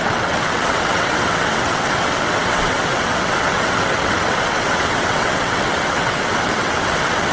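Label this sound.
rushing water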